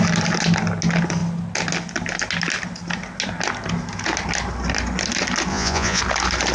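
Clear plastic accessory bag crinkling and rustling as a hand handles it, with many short, irregular crackles throughout.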